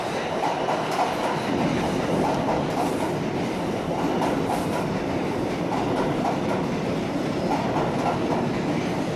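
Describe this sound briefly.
New York City subway train running past the platform close by: a steady, loud noise of steel wheels on the rails.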